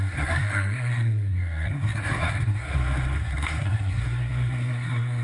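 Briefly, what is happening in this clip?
Stand-up jet ski engine revving up and down over and over as the craft carves and jumps through surf, with rushing water and spray hiss underneath.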